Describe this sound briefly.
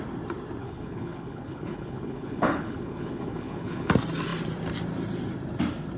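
Long wooden cooking chopsticks knocking now and then against a pot and plastic colander while boiled dog intestines are lifted out of the steaming pot. A steady low rumble runs underneath.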